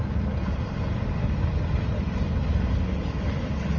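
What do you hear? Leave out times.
Outboard engines of a center-console boat running past at steady speed, a low continuous drone.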